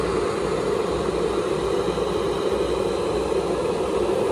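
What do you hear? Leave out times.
Redmond electric kettle heating water.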